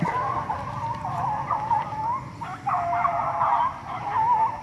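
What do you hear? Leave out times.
A pack of beagles baying together in overlapping calls while running a rabbit on its scent.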